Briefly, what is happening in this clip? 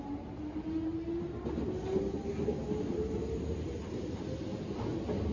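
Hankyu electric local train pulling away from the platform.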